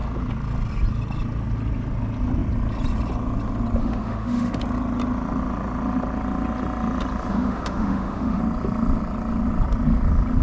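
A boat's motor running with a steady low hum, over a low rumble of wind and choppy water, with a few faint clicks.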